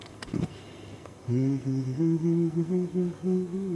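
A man humming a short tune of a few held low notes, starting about one and a half seconds in. Before it, two brief clicks.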